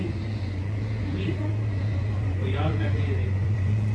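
A steady low hum, with faint voices talking indistinctly in the background.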